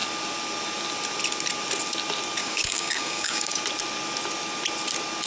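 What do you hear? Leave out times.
Irregular clusters of small scratchy clicks and snips from hands and tools working the wiring of a vacuum-tube radio chassis.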